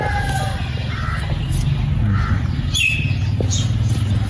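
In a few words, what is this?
rooster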